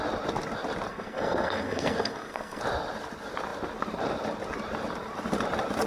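Mountain bike rolling down a rocky trail: the tyres crunch over loose stones under a steady rush of noise, with frequent short clicks and knocks as the bike rattles over the rocks.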